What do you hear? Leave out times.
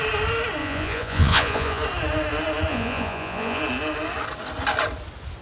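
Axial UMG10 RC crawler's small electric motor whining as it crawls, its pitch rising and falling with the throttle.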